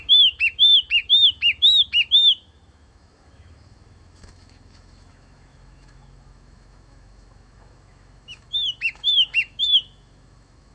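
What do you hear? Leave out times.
Caged yellow-cheeked tit (chi chi mào) singing two runs of repeated notes that alternate high and low.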